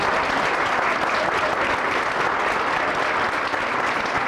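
Audience applauding: many people clapping together, dense and steady throughout.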